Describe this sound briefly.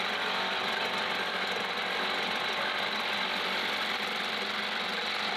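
British Seagull 40 Plus single-cylinder two-stroke outboard motor running steadily in a bin of water, its propeller churning the water.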